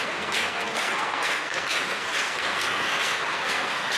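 Rink sound of an ice hockey game in play: a steady wash of noise with sharp hits repeating about three times a second.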